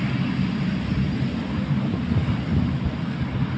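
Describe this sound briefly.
Twin turboprop engines of a De Havilland Canada Dash 8-400 (Q400) running at high power on the runway, a loud steady propeller drone.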